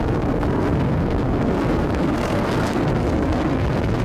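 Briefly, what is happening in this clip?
Loud, steady rush of wind and road noise on the microphone of a Daymak Kingston 72-volt electric scooter being ridden, with gusty surges now and then.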